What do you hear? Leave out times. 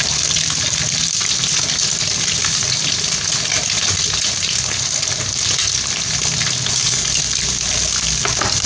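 Egg and sliced shallots frying in hot oil in an aluminium wok, a steady crackling sizzle, with a wooden spatula stirring and scraping the pan.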